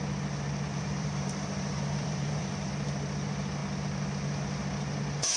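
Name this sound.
dump truck engine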